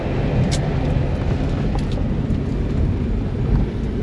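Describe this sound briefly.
Steady low rumble of a road vehicle in motion, with a few faint clicks.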